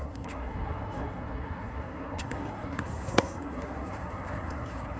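A short, falling, pitched cry right at the start, then a single sharp crack of a tennis ball struck by a racket a little past halfway.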